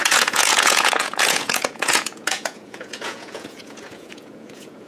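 Crinkly wrapping of an LOL Surprise ball being peeled and torn off by hand: a rapid flurry of crackles for about the first two and a half seconds, then only a few faint rustles.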